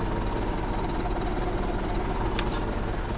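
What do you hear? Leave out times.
Zetor 7011 tractor's four-cylinder diesel engine idling steadily, with a few sharp metallic clicks as the trailer's hitch and cable connections are handled.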